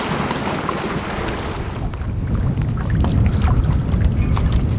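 Wind rumbling on the microphone over open water, swelling in the second half, with small splashes and drips as a small fishing boat is pushed along with a pole.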